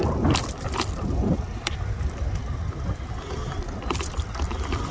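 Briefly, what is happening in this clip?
Wind buffeting the microphone while riding a bicycle on an asphalt path: a steady, uneven low rumble mixed with tyre noise, with a few sharp clicks or knocks from the bike going over bumps.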